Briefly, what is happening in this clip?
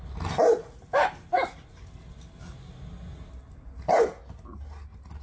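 Bernese Mountain Dog barking up into a tree at squirrels: a quick run of about five barks, a drawn-out cry falling in pitch.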